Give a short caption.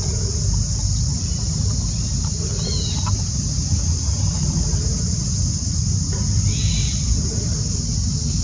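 Insects droning steadily at a high pitch in forest, over a low steady rumble.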